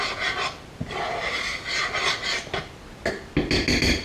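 A spoon scraping around a skillet of crawfish étouffée in two stretches, then several sharp taps of the spoon against the pan near the end.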